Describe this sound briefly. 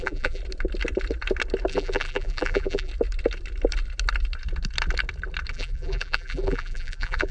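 Underwater ambience heard through a submerged camera: a steady low rumble with dense, irregular crackling clicks throughout.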